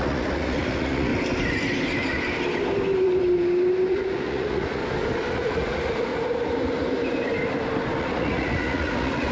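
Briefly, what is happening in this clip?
Racing go-kart running at speed, a steady motor tone over rolling noise.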